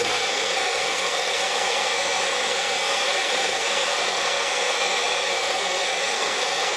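Magic Bullet blender switched on and running steadily at full speed, blending field greens, bananas and dates into a green smoothie.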